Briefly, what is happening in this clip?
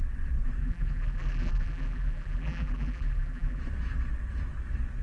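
Heavy wind rumble on an action camera's microphone while riding a mountain bike down a rough dirt trail, with scattered knocks and rattles as the bike goes over bumps and rocks.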